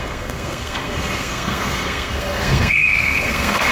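Indoor ice rink ambience, a steady low noisy hum of the arena with skaters moving. About three seconds in there is a low thump, then a single short high-pitched whistle-like tone that fades within about half a second.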